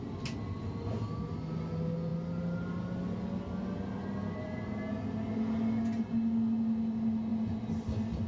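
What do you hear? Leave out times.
Tram running along street track: steady rolling rumble with scattered sharp clicks.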